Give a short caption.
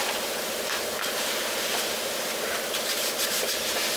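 A sheet of origami paper being folded and its creases pressed down by hand on a cloth-covered table: faint, scattered crinkles and soft taps, with a low steady hum underneath.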